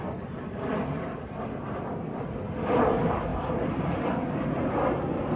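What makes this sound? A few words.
fighter jet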